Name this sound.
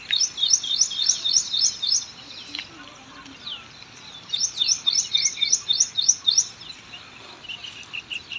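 bird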